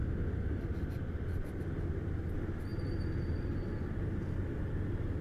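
Steady low rumble of a vehicle moving along a city street: engine and road noise with wind on the microphone, and traffic around it.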